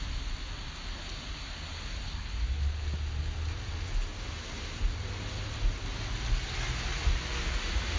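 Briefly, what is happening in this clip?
Heavy rain pouring down, a steady hiss of rain falling on wet surfaces.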